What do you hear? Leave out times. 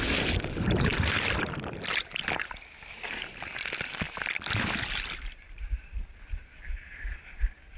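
Loud water splashing and sloshing, with sharp knocks, as racers wade and haul themselves up out of the water onto a floating netted obstacle.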